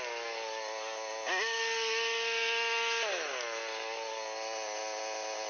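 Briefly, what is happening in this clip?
Frontier OS27 portable bandsaw sawmill's engine running while sawing, its speed dropping and rising again several times.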